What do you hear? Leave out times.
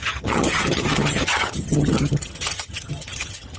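Bare feet splashing and squelching through shallow water and mud, with the links of a steel chain clinking as it is carried and let down into the mud.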